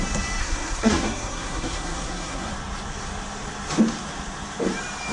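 Steady low machinery rumble of a boat's boom hoist lifting stacked crab crates, with a thin whine near the start and again near the end. Several knocks of the crates, two of them sharper than the rest.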